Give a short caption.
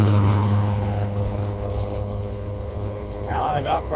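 Large-scale radio-control P-51 Mustang model's propeller engine running steadily.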